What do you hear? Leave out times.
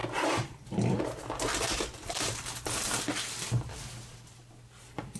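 Cardboard trading-card boxes being handled, slid and picked up: a string of short rustles and scrapes.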